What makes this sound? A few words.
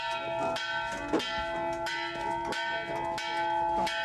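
bell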